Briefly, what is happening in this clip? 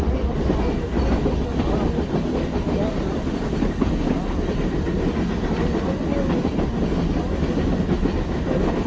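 Steady running noise of a metre-gauge steam train, heard from a carriage window: the coaches rolling over the rails as the HG 3/4 rack steam locomotive BFD 9 hauls them uphill.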